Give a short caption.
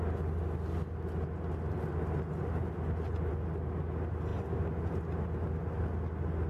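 A deep, steady drone inside an Airbus A320's cabin in the climb: the IAE V2500 turbofan alongside running at climb thrust, mixed with the rush of air over the fuselage. No change in pitch or level.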